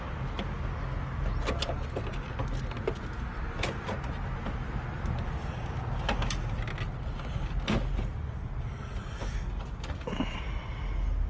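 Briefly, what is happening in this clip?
Scattered sharp plastic clicks and knocks as a car's headlight housing is handled and worked against its mounting, over a steady low rumble.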